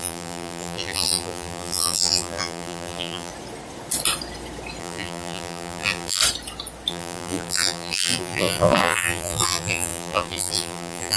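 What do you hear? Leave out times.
Close-miked chewing of a fried chicken wing: irregular wet mouth clicks and smacks, quiet between them.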